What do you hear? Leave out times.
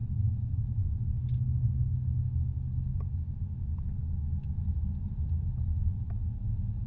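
Steady low rumble of a car driving on a paved highway, heard from inside the cabin.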